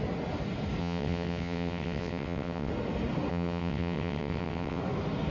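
Vintage Pullman and other passenger coaches rolling past close by: a loud, steady rumble of wheels on the rails.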